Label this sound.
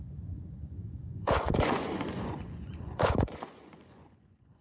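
pistol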